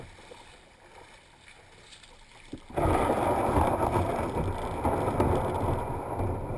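Water lapping quietly around a kayak, then a little past halfway a sudden loud grinding scrape as the kayak's hull runs up onto a beach of broken shells and keeps scraping over them.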